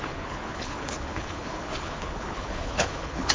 Nossa Senhora do Pópulo, Portugal - Soundwalk from Ep1 to Ep2
Recorded with a ZoomH4N. Sound-walking from Ep1 - 20 to Ep2 Parking Lot. Some wind.